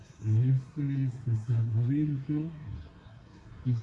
Tv., Bogotá, Colombia - ARANJUEZ VILLAS PARK. SUNDAY 11:00PM .
Aranjuez villas park. Sunday 11:00 am. religious mass in the open air, the father is praying, there is a small occasional delay and with a slightly dark feeling, there are cars and motorcycles passing by, there are people playing soccer you can hear the ball bounce and people who play screaming, an ice cream cart ringing its bell Occasionally, dogs barking, birds sing in the background, the voices of the people passing by can be heard.